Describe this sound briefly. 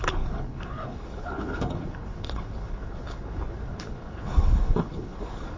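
Scattered knocks and clicks of hands and fishing gear moving about a small aluminium boat while a gut-hooked bass is unhooked.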